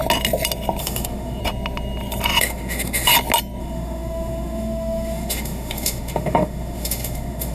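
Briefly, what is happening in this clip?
A chef's knife and hands working a mushroom clump off its plastic-wrapped grow block on a wooden cutting board: scattered clicks and knocks.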